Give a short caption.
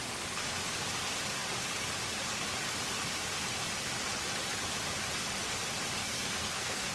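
Small decorative waterfall: several thin streams of water falling from a stone ledge and splashing into a pond, a steady, even rush of falling water.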